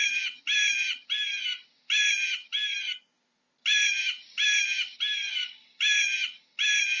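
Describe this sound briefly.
An eagle calling.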